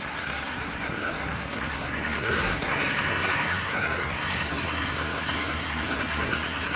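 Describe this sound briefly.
Diesel tractor engines running under load while one tractor tows another out of deep mud.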